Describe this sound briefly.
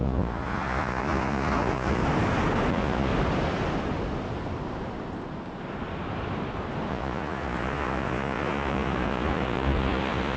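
Ocean surf breaking on a sandy beach.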